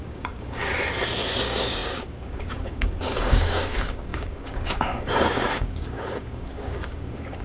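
A person slurping noodles from a bowl, three slurps with short pauses between them, the first the longest.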